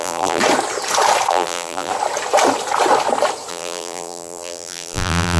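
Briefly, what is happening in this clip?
Splashing and sloshing in shallow river water at the bank, in irregular bursts, as a man works with his hands in the water.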